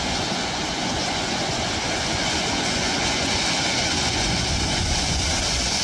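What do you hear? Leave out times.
Sea waves surging and breaking over rocks: a steady rush of surf.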